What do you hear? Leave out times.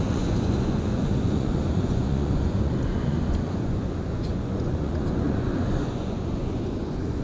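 Wind buffeting the microphone over the steady wash of sea waves against a concrete sea wall.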